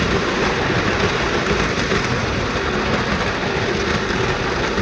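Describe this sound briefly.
Lionel Standard Gauge tinplate model train running along its track, heard from a camera riding in one of its cars: a steady rattle of wheels on the rails.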